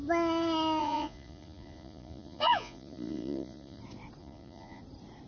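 Drawn-out pitched vocal calls: one that arches up and falls away, running straight into a steady call about a second long, then a short rising-and-falling call about two and a half seconds in.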